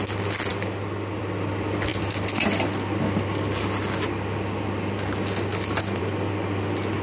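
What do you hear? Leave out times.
Plastic parts bags and sprues of a Tamiya Mini 4WD kit crinkling and rustling in short, irregular bursts as they are handled in the box, over a steady low hum.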